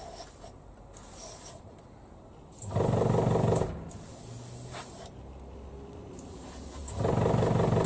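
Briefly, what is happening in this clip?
Airbrush spraying paint in short passes, a high hiss that comes and goes.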